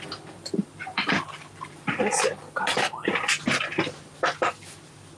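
Paper being handled on a work surface: a string of short, irregular rustles and scrapes as paper strips are moved and positioned.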